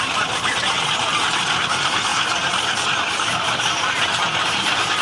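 Boat engine running steadily as a rough, even noise.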